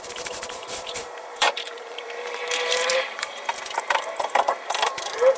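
Paint roller and brush working epoxy floor coating onto a concrete floor. A steady high squeak runs through the first half, and a single sharp knock about one and a half seconds in is the loudest sound. Small scrapes and clicks follow as the brush works the edge.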